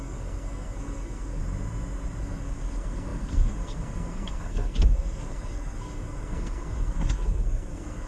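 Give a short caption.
Off-road 4x4 engine idling steadily.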